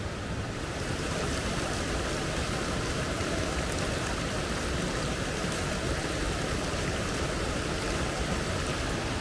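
Steady rush of flowing stream water, growing a little louder about half a second in.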